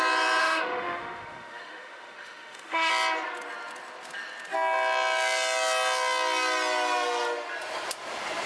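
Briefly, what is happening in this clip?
Diesel freight locomotive's multi-note air horn sounding a series of seven long and short blasts as the train approaches.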